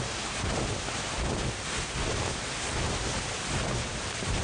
Footsteps in ball gown
The sound of a heavy dress moving along with footsteps.
Recorded with AT2035
footsteps, moving, movement, textile, dress, cloth, taffeta, ball-gown, walk, tulle, rustle, fabric, clothes, walking, rustling, clothing